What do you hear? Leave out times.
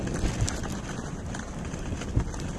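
A dog sled moving over snow: the dog team running ahead and the sled sliding, with wind on the microphone and a few brief knocks.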